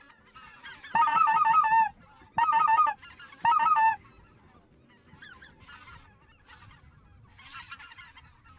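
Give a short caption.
Snow geese calling as a flock comes in: a busy chorus of high, overlapping honks and yelps.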